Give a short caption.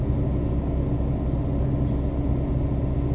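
City bus engine idling steadily while the bus stands still, heard from inside the bus.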